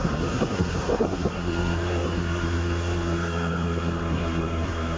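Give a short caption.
Motorcycle engine running steadily while riding, a continuous hum without pauses.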